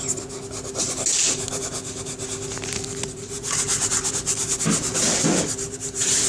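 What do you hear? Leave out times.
Orange colored pencil rubbing and scratching on a paper colouring page in repeated short strokes, with a few louder knocks along the way.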